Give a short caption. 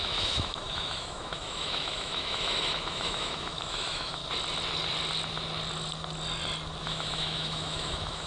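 Breath blown steadily into a smouldering tinder bundle of grass and cypress-bark fibres, coaxing a bow-drill ember into flame.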